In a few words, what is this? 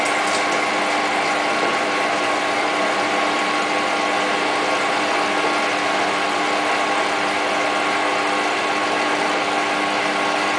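washing machine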